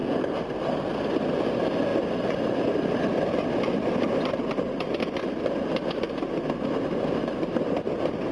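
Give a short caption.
A road vehicle driving along at steady low speed: engine and tyre noise heard from inside it.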